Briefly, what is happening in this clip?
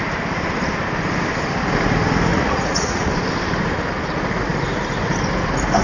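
Go-kart engine running under throttle, heard from the kart itself, its pitch rising and falling as the kart speeds up and slows through the corners, with a few brief high squeaks.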